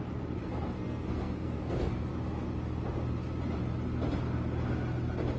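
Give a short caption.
Kanto Railway Joso Line diesel railcar running along the line: a steady engine drone with short knocks of the wheels over the track.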